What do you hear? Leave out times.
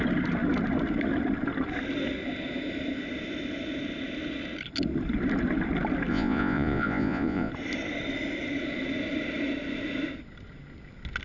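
Underwater ambient noise picked up by a camera in its waterproof housing.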